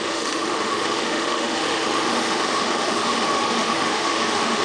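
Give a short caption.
1/14-scale RC Volvo A40G articulated dump truck running under load.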